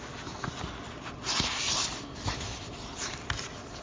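Paper sticker sheets rustling and sliding against each other as they are handled. Faint, a little louder about halfway through.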